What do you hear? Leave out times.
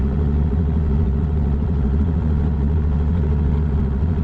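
Diesel engine and road noise of a 2009 Kenworth T800 semi truck cruising at a steady speed, heard from inside the cab as a constant low rumble with a steady engine hum.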